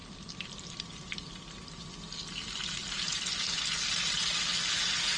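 Preserved pork intestine stir-frying in a hot wok, with a few sharp spatula clicks over a steady sizzle and a low hum. About two and a half seconds in, the sizzling hiss grows louder and stays up.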